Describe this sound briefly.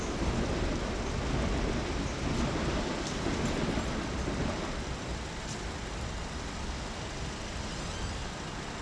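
Road traffic heard from a moving bicycle.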